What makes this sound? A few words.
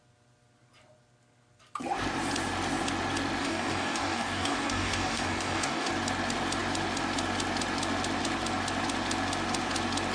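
lathe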